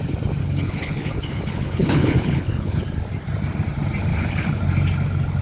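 Diesel engines of a backhoe loader and a tractor running steadily at a distance, a low even hum, with a brief thump about one and a half seconds in.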